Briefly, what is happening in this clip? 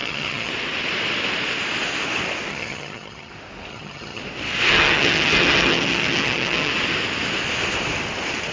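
Sea waves surging and washing in two swells.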